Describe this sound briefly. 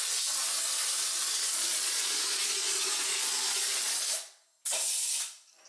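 Air-powered hopper texture gun spraying thinned joint compound onto drywall as orange-peel texture.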